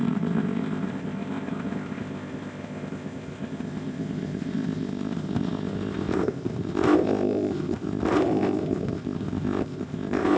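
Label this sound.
motorcycle engine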